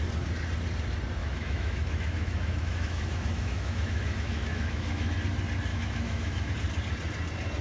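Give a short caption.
Amtrak passenger train's stainless-steel Amfleet coaches rolling past close by as the train departs, a steady low rumble of wheels on rail.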